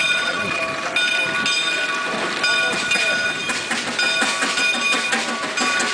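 Steam whistle on a steam road locomotive, blown in repeated blasts of a second or two with short gaps, holding the same chord of several high tones, over the rattle of the steam truck running past.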